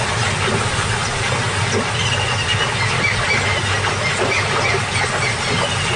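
Steady outdoor background hiss with a low hum, and faint short high chirps or whistles now and then.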